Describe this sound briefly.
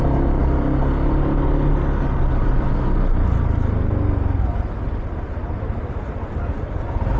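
Street traffic.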